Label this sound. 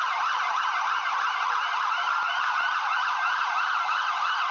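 police siren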